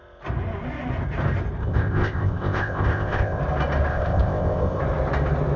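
LiAZ-677 bus's V8 petrol engine starting: it catches about two-thirds of half a second in, then settles into a steady idle that grows louder over the next couple of seconds. Its air compressor is charging the brake and suspension air receivers.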